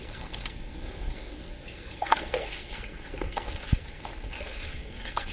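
Shallow standing water on a flooded tiled roof terrace, trickling with a few small, scattered splashes.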